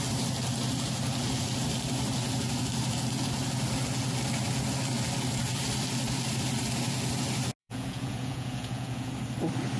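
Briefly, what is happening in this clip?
Salmon cubes and onions sizzling in oil in a nonstick frying pan, a steady hiss over a low hum.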